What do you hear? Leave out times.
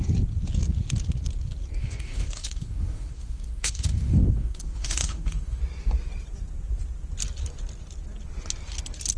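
Metal trad climbing gear (carabiners, cams and nuts on the harness rack and quickdraws) clinking and jingling as the climber moves up the crack.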